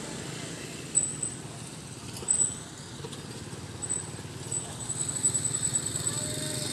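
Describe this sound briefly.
Road traffic crossing a railway level crossing: cars and motorcycles running past in a steady low rumble. A thin high whine comes and goes several times over it.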